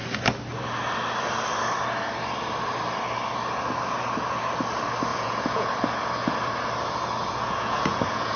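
Heat gun blowing steadily, switched on about half a second in, while window tint film is heat-shrunk to a curved windshield.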